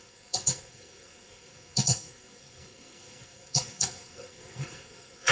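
Computer mouse clicking in quick pairs, three double-clicks about a second and a half apart, with a faint single click after them. A louder, longer burst of noise comes at the very end.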